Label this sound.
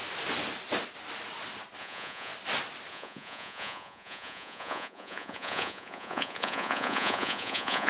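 charcoal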